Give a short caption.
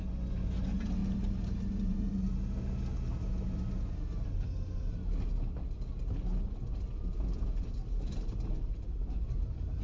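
Tow truck driving slowly along a dirt and gravel lane, heard from inside the cab: a steady low engine and tyre rumble.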